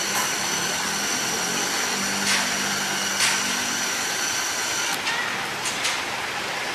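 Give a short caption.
Steady hum and hiss of a fuel station forecourt at the pump, with a few light clicks scattered through it.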